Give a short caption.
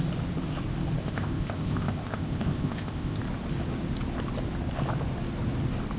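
Two small dogs chewing and licking food off a circuit board in the grass: irregular small clicks and crunches over a low steady rumble.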